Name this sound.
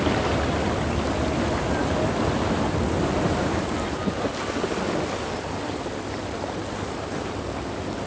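rushing water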